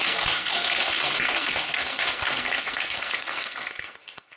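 Audience applauding, a dense crackle of many hands clapping that fades out shortly before the end.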